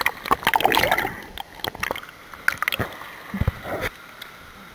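Swimming-pool water splashing and sloshing right at the microphone as the camera dips at the surface: a dense run of sharp splashes for the first second or so, then scattered splashes until about four seconds in.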